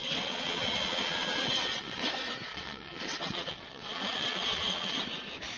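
Steady hiss and rumble of surface noise from an old shellac 78 rpm record being played, swelling and fading about every two seconds.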